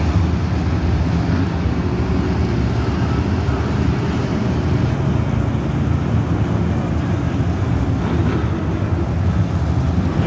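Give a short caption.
Monster trucks' supercharged V8 engines running loudly and steadily across a stadium floor, several trucks at once.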